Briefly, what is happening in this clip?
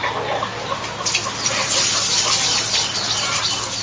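Outdoor birdsong: small birds chirping.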